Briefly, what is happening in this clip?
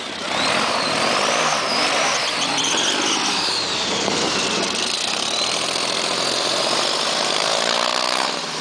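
Airboat engine and propeller running hard as the boat speeds across shallow water, its pitch rising and falling.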